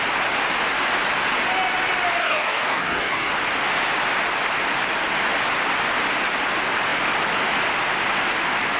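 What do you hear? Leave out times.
Large audience applauding steadily, an even wash of clapping that holds without a break.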